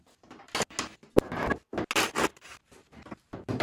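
Scattered short scrapes, rustles and knocks of wooden parts being handled as an old screwed-together table is taken apart, with one sharp knock about a second in.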